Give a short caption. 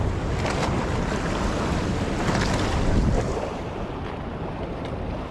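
Wind buffeting the microphone and choppy waves slapping around a small outrigger boat, with scattered splashes.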